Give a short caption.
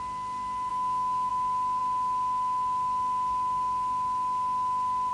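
Steady test tone from a Eurosonic ES40CB CB radio's speaker: the signal generator's modulation tone, demodulated by the receiver.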